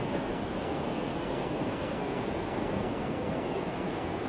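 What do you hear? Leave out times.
Steady rush of a rocky mountain river's white-water riffles, water tumbling over boulders.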